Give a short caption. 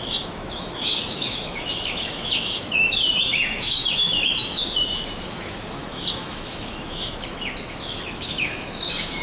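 A chorus of songbirds chirping and twittering.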